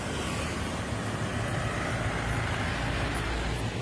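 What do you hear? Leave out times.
Road traffic and vehicle engine rumble heard while travelling along a highway in a convoy.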